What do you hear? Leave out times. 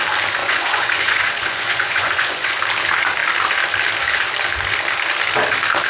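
Pieces of tongkol fish deep-frying in hot oil in a wok: a steady crackling sizzle, with the fish near done and starting to dry out.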